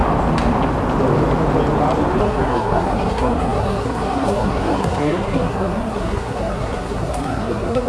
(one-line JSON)
{"title": "Berlin: Vermessungspunkt Friedelstraße / Maybachufer - Klangvermessung Kreuzkölln ::: 24.06.2010 ::: 01:35", "date": "2010-06-24 01:35:00", "latitude": "52.49", "longitude": "13.43", "altitude": "39", "timezone": "Europe/Berlin"}